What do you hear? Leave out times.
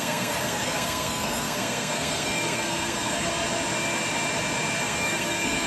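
Ridgid 10-gallon stainless steel wet/dry shop vacuum running steadily with a faint high motor whine.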